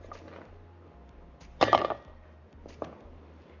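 Chunks of Milky Way bar dropped into a stainless steel pot of cream: a few soft knocks and plops, the loudest about two seconds in, over a steady low hum.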